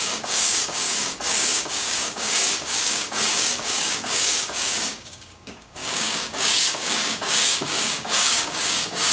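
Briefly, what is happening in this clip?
Shop-made wooden sanding block with adjustable wing handles pushed back and forth along a wooden board.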